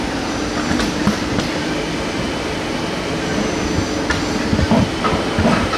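Doosan Puma 2600 CNC lathe running with a steady hum, its tool turret moving with a few sharp clicks about half a second in and a series of clunks near the end.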